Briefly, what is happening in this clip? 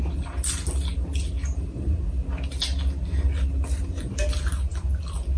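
A person chewing and eating rice noodles in broth, close to the microphone: many short wet mouth clicks and smacks throughout.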